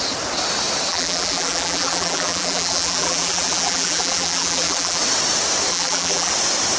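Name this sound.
ambience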